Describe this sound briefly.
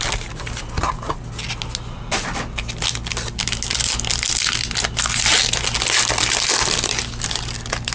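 Foil trading-card pack and box wrapping crinkling and tearing by hand.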